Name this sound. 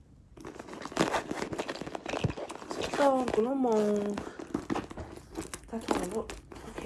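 crinkling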